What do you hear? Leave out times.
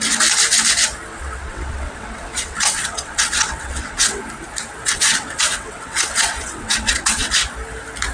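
Keychain Ivy Cube twisty puzzle being turned by hand: irregular clicks and clacks of the plastic pieces as the faces are twisted.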